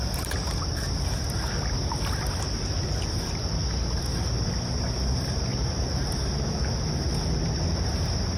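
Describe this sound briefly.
Steady rush of fast, muddy creek water swollen by rain, with a constant high-pitched hum of insects over it and a few faint clicks.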